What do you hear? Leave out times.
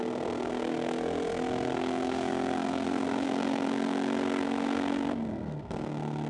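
Triumph Bonneville Scrambler 900's 900cc parallel-twin engine running through an aftermarket exhaust on the move.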